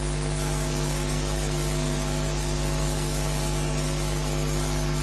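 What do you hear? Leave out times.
Steady electrical mains hum with a layer of hiss, unchanging throughout: the background of the recording or sound system while no one speaks.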